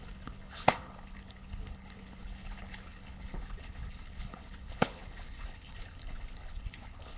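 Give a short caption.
Tennis groundstrokes hit with a Yonex VCORE Tour G racket.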